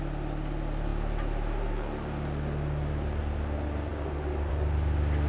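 A steady low drone of several held deep tones with a soft hiss above it; the deep tones shift to a new pattern about two seconds in.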